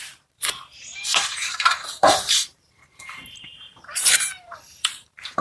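Eating by hand from a stainless steel plate: fingers scraping and wiping the plate clean, with scattered smacking, sucking and chewing sounds in short, irregular bursts and a couple of brief squeaks.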